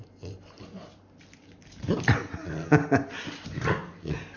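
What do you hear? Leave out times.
A dog in excited play: a few light scattered knocks.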